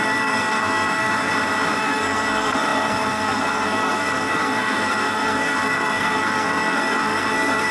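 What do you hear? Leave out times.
Electric mixer-grinder motor running steadily at full speed with a high whine, blending spinach, tomato and water into juice in its jar.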